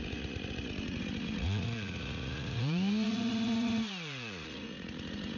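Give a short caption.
STIHL MS 500i fuel-injected two-stroke chainsaw cutting into a tree trunk during felling. The engine pitch sags and climbs again over and over as the chain bites into the wood and is eased back.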